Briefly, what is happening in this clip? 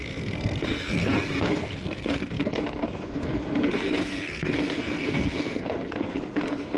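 Mountain bike ridden over rough slickrock: tyres rolling and the bike's chain and frame rattling, with many sharp knocks as it hits rock ledges.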